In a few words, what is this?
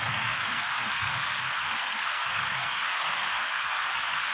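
rain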